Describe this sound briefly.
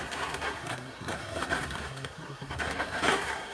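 Rockville USS10 powered subwoofer playing pulsing low bass from a head unit's signal, with scattered clicks and rattles. The output has come on only after the speaker-level inputs were unplugged and plugged back in, a sign of its faulty auto turn-on.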